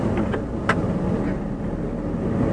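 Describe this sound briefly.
Volvo S40's engine and road noise heard from inside the cabin while driving in city traffic.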